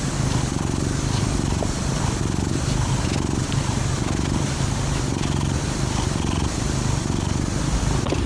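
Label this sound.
cat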